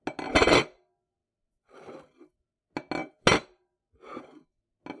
Sound effects > Objects / House appliances
ceramic plate b
Picking up and dropping a ceramic plate on a countertop.
porcelain, plate, ceramic, impact, foley